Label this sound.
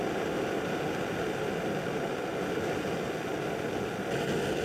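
kerosene stove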